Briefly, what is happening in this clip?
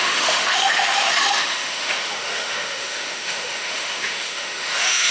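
Robot bartender at work mixing a drink.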